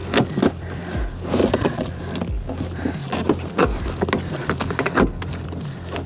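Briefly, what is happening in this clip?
Irregular clicks, knocks and scuffs of a stiff molded floor liner and plastic interior trim panel being pressed and worked into place by gloved hands.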